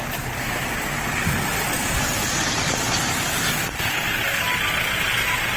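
A convoy of cars and SUVs driving past close by: a steady rush of engine and tyre noise.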